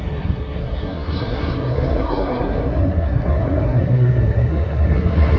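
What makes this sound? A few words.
jet aircraft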